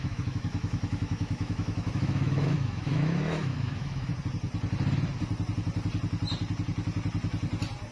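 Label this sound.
motorcycle engine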